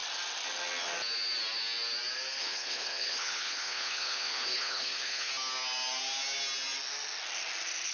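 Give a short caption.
Angle grinder working sheet metal: a harsh grinding hiss with a motor whine that wavers in pitch as the disc bites and eases.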